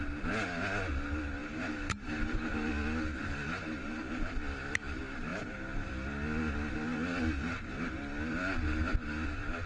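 250 cc enduro dirt bike engine running hard under the rider, its pitch rising and falling with the throttle. Two sharp knocks come through, about two seconds in and again about five seconds in.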